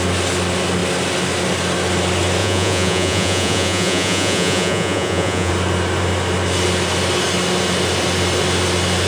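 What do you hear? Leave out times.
Steady hum of refrigeration machinery at a rolled ice cream stall.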